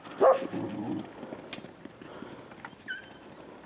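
A beagle gives one short, loud bark about half a second in, then a faint short call a little after three seconds.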